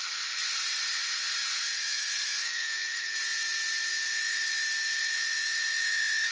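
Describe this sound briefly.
Metal lathe taking a heavy 100-thousandths-deep turning cut on a spindle blank with an insert tool: a steady, high-pitched hiss and whine of the cut, with the chip still not breaking cleanly.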